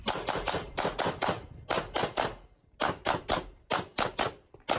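Walther Q5 Match Steel Frame 9mm pistol firing rapidly in fast strings of three or four shots, with short pauses between strings.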